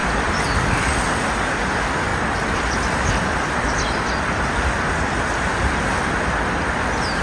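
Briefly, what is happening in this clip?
Steady low rumble of city traffic and wind.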